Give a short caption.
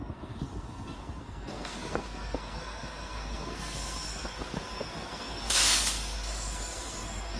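Freight train of two diesel locomotives and empty intermodal well cars rolling past, with a steady heavy rumble and a high, sustained wheel squeal that drifts slightly in pitch.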